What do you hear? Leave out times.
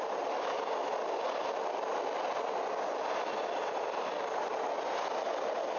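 Freight train of boxcars rolling past close by.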